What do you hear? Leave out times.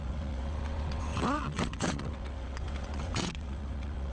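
Air impact wrench spinning up and hammering the planetary cover bolts tight on a Cat 740 rock truck's wheel end. It comes in about nine short bursts, each rising in pitch as it spins up, over a steady low hum.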